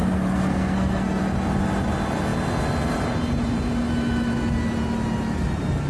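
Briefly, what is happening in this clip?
Supercharged Subaru FB25 flat-four accelerating hard under boost.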